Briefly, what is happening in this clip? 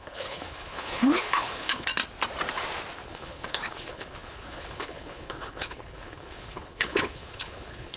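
Chopsticks and tongs clinking and scraping against stainless-steel bowls and a cooking pot as food is served out, in scattered light taps.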